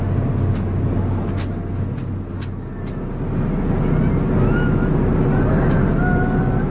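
Sightseeing boat's engine running steadily with a low drone, mixed with the rush of water and wind along the open deck.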